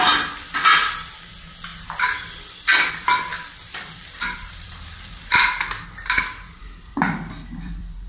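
A metal spoon stirring and scraping sizzling tomato masala in an aluminium pressure cooker. Irregular sharp clinks against the pot come about once a second, with a duller knock about six and a half seconds in.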